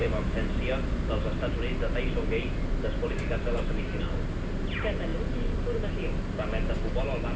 Barcelona: Tram stop with radio
Barcelona, Spain